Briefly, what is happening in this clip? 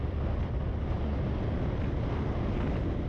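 Steady wind rumble on the microphone over a motorbike running at cruising speed on an open road, with no change in pace.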